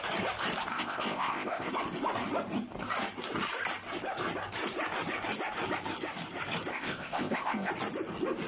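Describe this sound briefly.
A plastic bowl knocking and tapping against a plastic sieve as ricotta is emptied into it.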